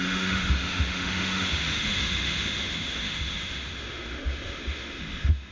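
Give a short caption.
Motocross bike engine revving up hard and falling off again, over and over, as it is ridden through gears and corners, heard from an on-board action camera with constant buffeting and knocks on the microphone.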